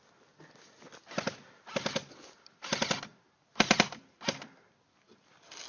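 Airsoft electric rifle firing a string of short full-auto bursts, each a rapid run of clicks. The bursts come between about one and four seconds in, the loudest near the middle.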